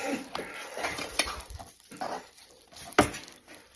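A knife and gloved hands working a stewed leg of lamb on an enamel plate: several sharp clicks of the blade knocking against the plate, the loudest about three seconds in, between softer sounds of meat being pulled apart.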